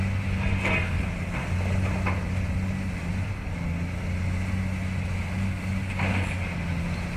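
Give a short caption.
Diesel engines of Caterpillar tracked demolition excavators running with a steady drone, with a few brief clatters and crunches of concrete rubble.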